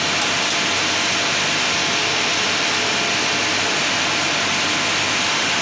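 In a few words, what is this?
textile machinery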